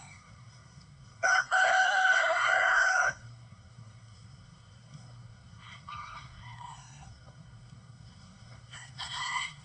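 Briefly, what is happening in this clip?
Rooster crowing.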